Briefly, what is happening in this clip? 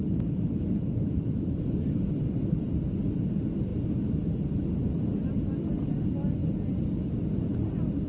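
Steady low rumble of airliner cabin noise, engine and airflow heard from inside the cabin as the plane flies in to land.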